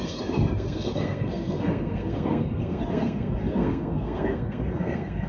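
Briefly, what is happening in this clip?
Freight train of coal hopper cars rolling past close by: a steady rumble of steel wheels on the rails, with scattered light clicks.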